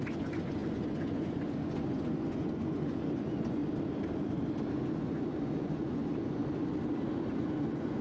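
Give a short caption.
Boeing 737-800's CFM56 jet engines and airframe heard from inside the cabin during the landing rollout, a steady loud roar as the plane decelerates down the runway with the thrust reversers open.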